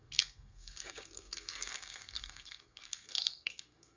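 Thin plastic piping bag crinkling and crackling in the hands as it is squeezed to push slime out. There is a sharp crackle about half a second in, a longer run of crinkling, and a few more crackles near the end.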